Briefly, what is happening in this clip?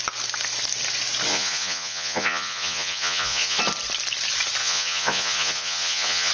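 Sliced white onions sizzling and frying in hot oil with garlic in a non-stick pan, stirred with a wooden spoon that knocks and scrapes against the pan.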